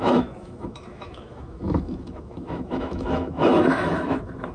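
Fork and knife scraping and sawing through a slice of ice cream cake on a plate, in irregular strokes with light clicks of metal against the plate, the busiest stretch a little under four seconds in.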